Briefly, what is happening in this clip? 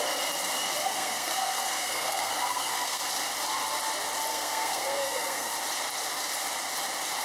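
Audience applauding steadily.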